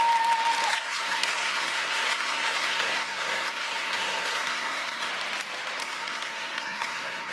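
Spectators applauding, a steady clapping throughout, with a brief held high note about half a second in.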